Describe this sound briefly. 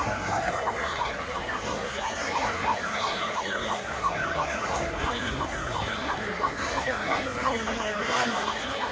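Emergency vehicle sirens sounding continuously, several overlapping in quick rising-and-falling sweeps, over the shouting of a crowd, as rescuers respond to a plane crash.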